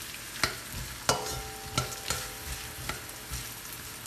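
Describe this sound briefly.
Diced onion sizzling quietly in hot olive oil in a non-stick wok, stirred with a plastic slotted spatula that taps and scrapes against the pan at irregular moments. The onion is being sweated to soften it.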